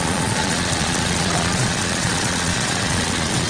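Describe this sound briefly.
Holden Commodore 3.6-litre V6 engine idling steadily, heard close up over the open engine bay.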